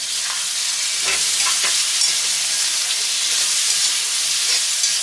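Chopped tomatoes and green chilli sizzling steadily in hot mustard oil with fried onions in a kadhai over a high gas flame, with a couple of light knocks about a second in.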